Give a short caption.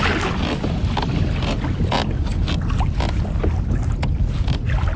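Wind buffeting the microphone in a steady low rumble, with choppy water slapping and splashing irregularly against the plastic hull of a pedal kayak.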